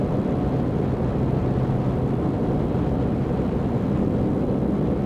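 Light aircraft's engine and propeller droning steadily in flight on final approach, with a low steady hum under even noise.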